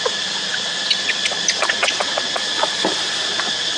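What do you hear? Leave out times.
Steady high insect drone.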